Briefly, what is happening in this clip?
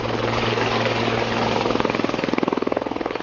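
Medical helicopter running with its rotor turning: a steady turbine and rotor drone.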